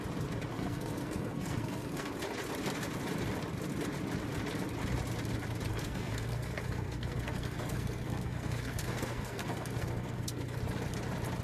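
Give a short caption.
Hail and rain pelting the roof and windows of a car, heard from inside the cabin as a dense, steady patter of small hits.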